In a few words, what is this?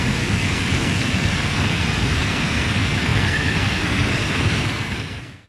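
stream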